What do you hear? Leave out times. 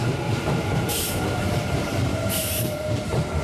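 Kintetsu 5800-series electric train running past along the platform, its wheels rumbling and clacking on the rails.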